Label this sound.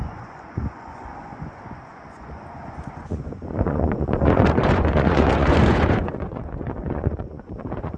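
wind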